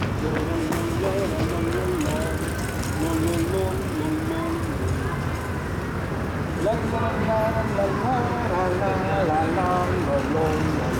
Soundscapes > Urban
Amb city street with people and traffic
Afternoon ambient street. People talking, cars and bycicles passing by.